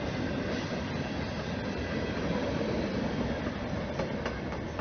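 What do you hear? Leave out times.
Empty railroad flat cars of a freight train rolling past: a steady rumble of steel wheels on the rails, with scattered clicks at the rail joints and a thin high squeal of wheels.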